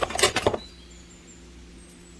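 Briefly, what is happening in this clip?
A plastic tofu tray being handled.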